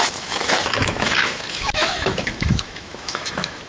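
Footsteps crunching on gravel, with scuffs and clicks of the camera being handled, a string of irregular sharp crackles that thin out toward the end.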